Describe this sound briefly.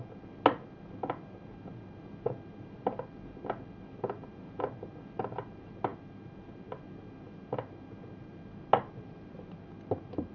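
A T-handle hex key being turned in a small socket-head screw to tighten it.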